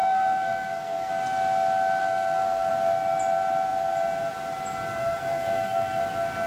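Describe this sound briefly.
Outdoor tornado-warning sirens sounding a steady tone at two close pitches at once, wavering in loudness.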